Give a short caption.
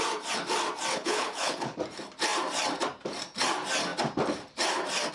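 Freshly sharpened and set pruning saw cutting through a piece of hard mulberry wood in a test cut, with steady back-and-forth strokes that cut on the pull stroke.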